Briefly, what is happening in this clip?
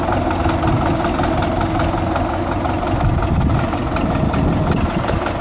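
Diesel engine of a wheeled front-loader tractor running steadily at low speed, carrying a load over rough, rutted ground, with several low thumps along the way.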